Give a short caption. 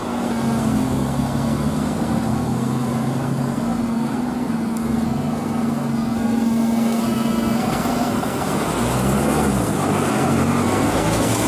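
Diesel bus engines running as buses move through a busy bus station, with traffic noise.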